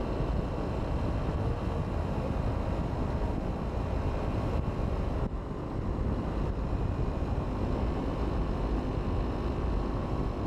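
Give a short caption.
Yamaha 250 dual-sport motorcycle's single-cylinder engine running under a dense rumble of wind and road noise while riding.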